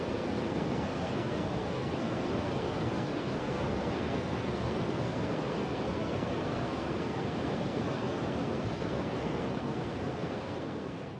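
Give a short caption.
Waterfall pouring into a rocky pool.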